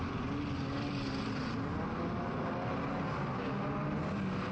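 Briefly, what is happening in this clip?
Several classic banger racing cars' engines racing together, their pitch rising and falling as the cars accelerate and lift off through the bends.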